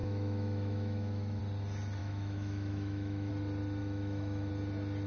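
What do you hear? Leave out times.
Electric motorcycle lift motor running with a steady, even hum while it raises a motorcycle.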